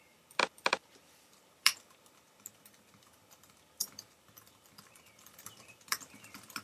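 Typing on a computer keyboard: faint keystroke clicks coming at irregular intervals, a few at a time, with gaps between them.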